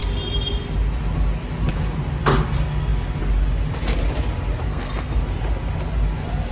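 Steady low rumble of background noise, with a few brief chirps from small caged parrots, one sharper call about two and a half seconds in.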